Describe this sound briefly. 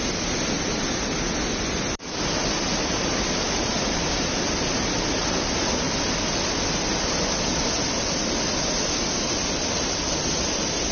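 Steady, loud rush of a large waterfall in heavy flow.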